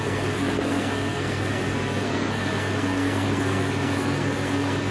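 Steady low machine hum filling the room, with faint marker-on-whiteboard writing sounds and a small tap about a second in.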